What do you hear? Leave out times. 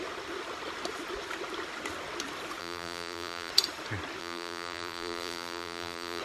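Steady rushing background noise.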